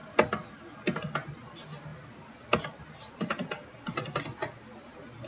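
Computer keyboard typing: scattered keystrokes, with a quick run of them about two thirds of the way through.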